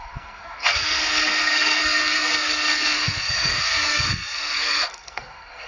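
Power drill running a homemade countersink bit into a wooden board, cutting a countersink. The drill runs steadily for about four seconds from half a second in, then gives one short burst near the end.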